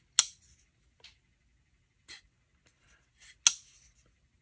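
CJRB Tigris folding knife's blade being flicked open and snapped shut on its ball-bearing pivot and liner lock: two sharp metallic clicks about three seconds apart, with a few faint ticks of handling between.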